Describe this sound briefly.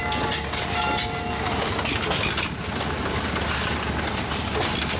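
Antique stationary gas engines and other show machinery running together in a continuous clattering din.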